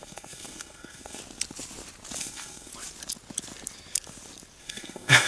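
Footsteps crunching on thin snow, an irregular run of soft crunches, with one short, loud cry falling in pitch about five seconds in.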